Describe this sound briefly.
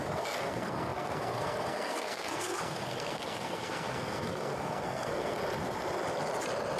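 Skateboard wheels rolling steadily over smooth tiled ground, with occasional sharp clicks.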